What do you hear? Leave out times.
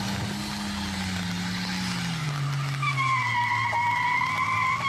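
Car doing a burnout: the engine is held at high revs.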